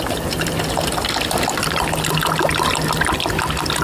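Water poured from a plastic bottle into a metal canteen cup, with quick splashing and glugging that starts about a second in and grows busier.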